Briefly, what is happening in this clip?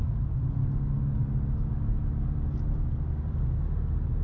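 VW Golf Mk4 GTI's 1.8-litre turbocharged four-cylinder engine and exhaust heard from inside the cabin while driving.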